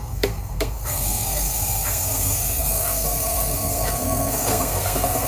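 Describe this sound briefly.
Reverse-osmosis unit filling after its inlet valve is opened.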